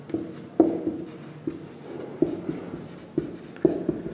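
Marker pen writing on a whiteboard: a string of short, separate scratching strokes, about two a second, as words are written out.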